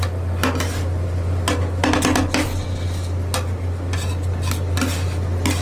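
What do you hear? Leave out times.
Two metal spatulas chopping and scraping Oreo ice cream mix on a frozen stainless steel rolled ice cream pan: sharp metallic clicks and taps at an uneven pace, with scraping rubs between them.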